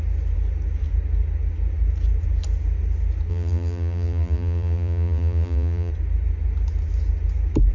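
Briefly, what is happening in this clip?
A steady low background rumble.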